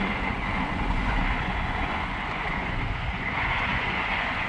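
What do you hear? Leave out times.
Fat-tyre electric bike riding over packed snow: steady wind buffeting on the microphone and tyre noise, with the electric motor's steady high whine throughout.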